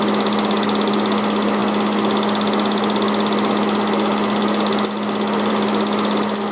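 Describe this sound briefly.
Movie projector running as the silent home-movie film plays: a steady motor hum with a fast, even mechanical clatter from the film advance.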